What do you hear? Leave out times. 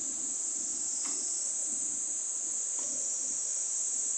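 A steady, high-pitched chorus of insects shrilling without a break, over a faint low rush.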